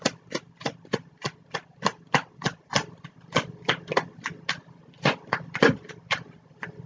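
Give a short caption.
A tarot deck being shuffled by hand.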